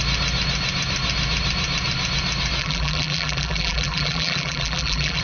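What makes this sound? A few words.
grease gun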